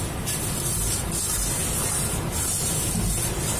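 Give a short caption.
Hot oil sizzling in a nonstick kadai while a silicone brush rubs it around the pan's sides.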